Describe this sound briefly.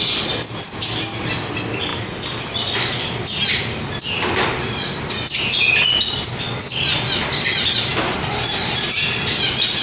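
Many small aviary birds chirping and tweeting.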